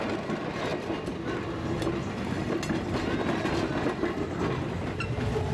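Vintage streetcar rolling past, its steel wheels clicking and clattering over the rail joints.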